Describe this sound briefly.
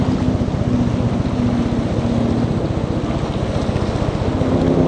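Outboard motors of a Sea Hunt center-console boat running at speed through choppy inlet water, mixed with wind on the microphone and the rush of waves and spray.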